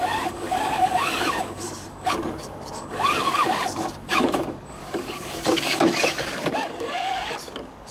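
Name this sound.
RC car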